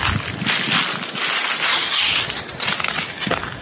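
Footsteps crunching through dry fallen leaves, several irregular steps, quieter near the end.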